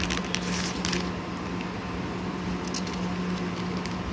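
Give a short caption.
Handling noise from a small spiral-bound paper diary: scattered light clicks, taps and paper rustles as its cover and pages are turned.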